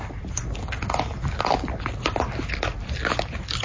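An adult Cavalier King Charles Spaniel crunching dry kibble: a scatter of short, irregular crunches.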